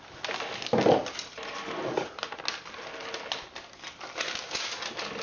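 Paper sticker and its backing sheet rustling and crinkling in the hands as a label is handled and peeled, a dense run of small crackles, with a brief lower sound about half a second in.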